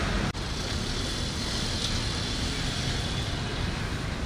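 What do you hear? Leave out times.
Road traffic passing: vehicle engines running.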